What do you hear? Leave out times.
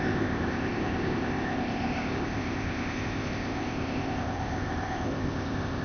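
Massey Ferguson 385 tractor's diesel engine running loud and steady under load as it pulls a three-tine chisel plough through the soil.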